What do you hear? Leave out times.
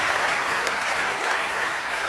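Theatre audience applauding.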